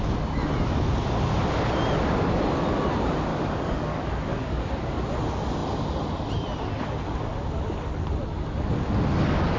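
Sea waves breaking and washing up on a beach, a steady rush of surf that swells louder about two seconds in and again around nine seconds in.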